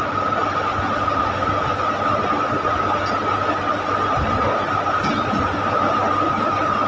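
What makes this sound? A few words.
background noise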